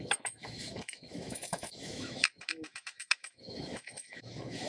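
Small clicks and clatter of plastic food containers, supplement jars and kibble in collapsible bowls being handled while dog meals are prepared, with a quick run of clicks about three seconds in.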